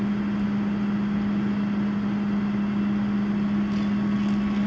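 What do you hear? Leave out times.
Backhoe loader's engine running steadily, with two spells of louder harsh cracking and grinding as the stump crusher attachment works into a tree stump.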